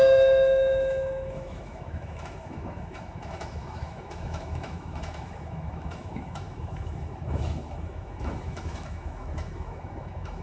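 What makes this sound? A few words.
bus bell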